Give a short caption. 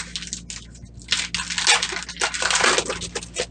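A 2014 Strata football card pack being torn open.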